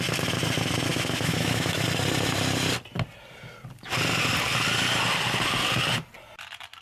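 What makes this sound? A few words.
cordless drill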